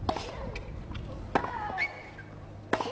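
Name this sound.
tennis rally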